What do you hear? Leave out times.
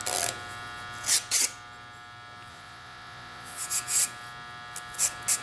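Short scraping strokes, in irregular groups, of a wire brush being worked in and out of a Coleman stove's fuel generator tube to scrub out gunk, over a steady electrical hum.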